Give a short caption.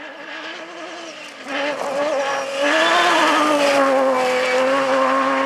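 Off-road rally buggy's engine running hard as it slides through a dirt corner.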